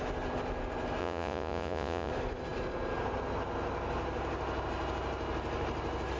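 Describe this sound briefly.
Engine-driven generator set of a biomass gasification power plant running steadily under power, a loud continuous engine drone that holds even throughout.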